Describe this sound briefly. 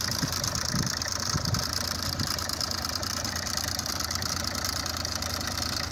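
Tractor's diesel engine running steadily at low speed while pulling a trolley loaded with brushwood.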